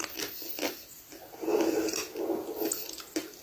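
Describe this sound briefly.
Close-up chewing of a piece of dry pressed Turkestan edible clay.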